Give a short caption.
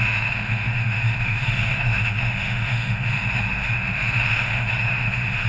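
Car driving at a steady pace: a constant low engine drone with road and wind noise.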